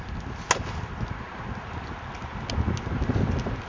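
Golf iron striking a Birdie Ball, a plastic practice ball, off a hitting mat: one sharp crack about a second in, with wind rumbling on the microphone.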